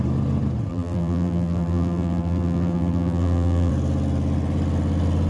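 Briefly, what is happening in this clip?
Grave Digger monster truck's V8 engine running.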